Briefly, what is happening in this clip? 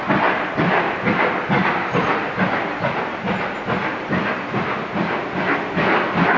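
GWR Hall class two-cylinder 4-6-0 steam locomotive 6990 "Witherslack Hall" working a train.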